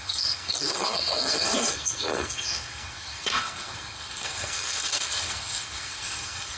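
Soft-sided telescope case being handled: the last of its zipper pulled open and the lid lifted, giving quiet rustling and scraping with a sharp click about three and a half seconds in. Faint high chirps sound in the first couple of seconds.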